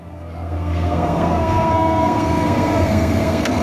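Oncoming WAP-7 electric locomotive passing close alongside on the adjacent track: a low rumble with a steady whine, growing loud over the first second and then holding steady. One sharp click sounds near the end.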